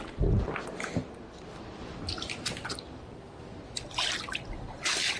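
Water dripping and splashing, with scattered small clicks and a dull thump less than half a second in, then two short splashy bursts near the end.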